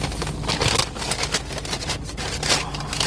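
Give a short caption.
Paper fast-food bag rustling and crinkling as a hand rummages inside it, in quick irregular scrapes.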